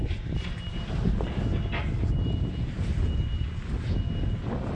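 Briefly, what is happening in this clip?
Vehicle reversing alarm.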